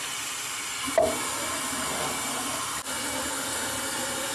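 Tap water running steadily into a bathroom sink, with one sharp knock about a second in.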